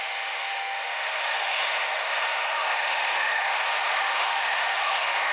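Union Pacific freight train approaching, a steady whine of several tones over rail noise that grows louder as it nears.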